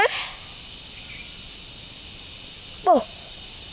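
A voice calls out briefly at the start and again a little after three seconds in. Between the calls there is a steady high-pitched insect drone over outdoor background noise.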